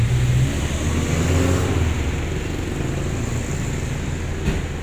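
A vehicle engine running, its pitch rising briefly during the first two seconds as if revved, then settling to a steady hum. A single sharp click comes near the end.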